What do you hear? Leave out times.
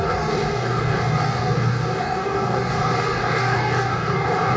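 Jet engines of a Boeing 777 passing overhead on approach.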